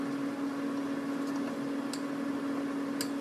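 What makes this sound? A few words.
welding arc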